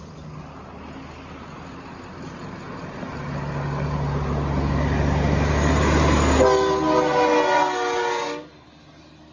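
An 18-wheeler's engine and tyres grow louder as it approaches, then its air horn sounds in one blast of about two seconds that cuts off sharply.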